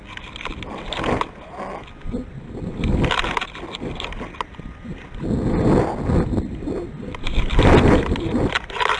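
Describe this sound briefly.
Estes E12-4 model rocket motor firing at liftoff.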